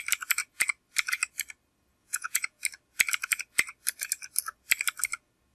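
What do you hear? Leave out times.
Typing on a computer keyboard: quick runs of key clicks.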